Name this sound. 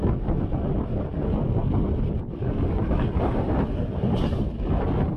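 wind noise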